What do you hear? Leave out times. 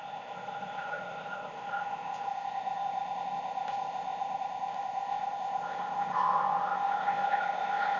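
GOMAD WF 20 horizontal boring machine running unloaded.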